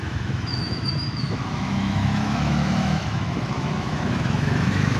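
Motorcycle engine running at low speed, a steady hum under road and wind noise, heard from the rider's own bike.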